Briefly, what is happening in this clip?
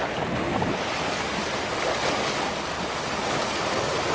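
Wind and sea noise on a sailboat's deck, a steady rushing with wind buffeting the microphone.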